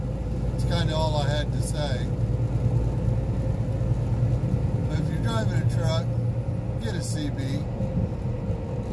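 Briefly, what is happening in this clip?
Short bursts of garbled voices over a CB radio, coming and going several times, over the steady low drone of the truck's engine and road noise in the cab.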